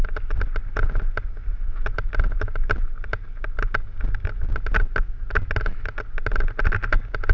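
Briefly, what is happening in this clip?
Mountain bike ridden over a rough, stony dirt trail, heard from a helmet camera: a constant rumble of wind on the microphone, a dense clatter of knocks as the bike jolts over stones, and a steady high whir.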